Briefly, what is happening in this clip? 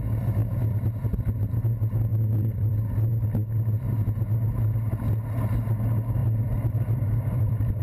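Steady, loud low rumble of a bicycle riding on wet city streets, picked up through a handlebar-mounted GoPro Hero 2 in its waterproof housing, with the noise of surrounding car traffic mixed in.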